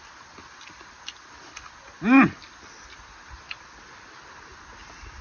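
A person's single short voiced sound, like a brief "mm" or "ah", its pitch rising then falling, about two seconds in, over faint scattered clicks typical of eating.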